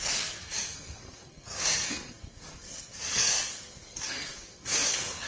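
A man's sharp, hissing exhalations, four in an even rhythm about one every one and a half seconds: breathing paced to each rep of one-arm kettlebell lifts from the rack to overhead.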